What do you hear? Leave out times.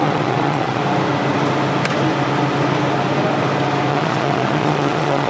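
Plastic string (sutli) extrusion line running: a steady machinery noise with a low hum.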